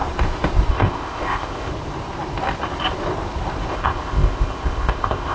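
Diesel-fired foundry furnace running with a low, faint rumble, with a few sharp clicks and knocks scattered over it.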